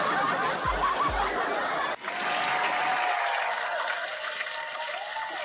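Canned audience laughter and applause, a laugh track following a punchline. About two seconds in, the sound cuts abruptly to a second stretch of laughter and clapping.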